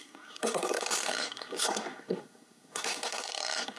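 Small candies rattling against a hollow plastic toy as it is filled, in two quick clattering bursts: one about half a second in and another near the end.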